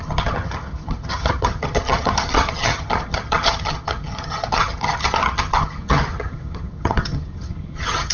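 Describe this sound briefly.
Cardboard Upper Deck Clear Cut hockey card boxes handled and opened by hand: a busy run of clicks, scrapes and rustling card packaging being torn and crinkled, with two short lulls.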